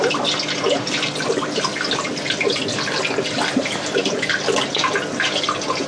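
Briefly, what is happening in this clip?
Aquarium water splashing and trickling where the surface is churned to foam, likely by a filter return: a continuous patter of small drips and splashes over a faint steady hum.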